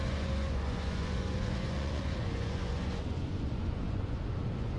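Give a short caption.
Twin-turbo Ford Racing Illuminator 5.0 V8 in a 2019 Mustang making a drag-strip pass.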